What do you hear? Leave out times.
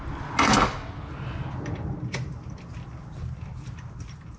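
Hand tools clicking and clinking on metal fittings as the Quadrajet carburetor is taken off the engine.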